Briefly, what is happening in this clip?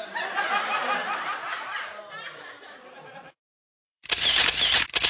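People laughing and chuckling.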